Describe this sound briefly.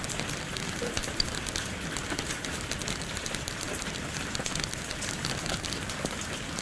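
Steady rain falling, with a wood fire crackling in a fireplace: an even hiss scattered with many small pops and ticks.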